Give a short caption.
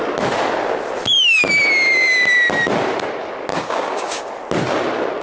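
Single-shot firework tubes going off one after another.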